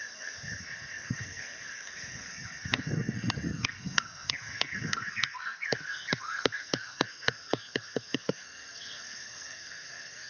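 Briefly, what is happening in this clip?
Outdoor countryside ambience: birds chirping in quick repeated notes, over a steady high insect drone.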